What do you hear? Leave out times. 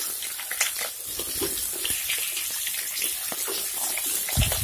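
Cut potatoes sizzling in hot oil in a kadai while they are stirred, with scattered pops and ticks and the scrape of the spatula against the pan.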